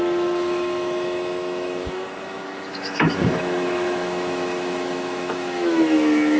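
A small electric motor whines steadily and stops about one and a half seconds in. A sharp click comes about three seconds in, and near the end the motor starts whining again, its pitch dipping slightly.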